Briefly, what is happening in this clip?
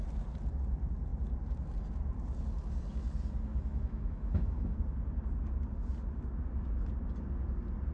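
A steady low rumble, with faint scattered clicks and brief rustles over it.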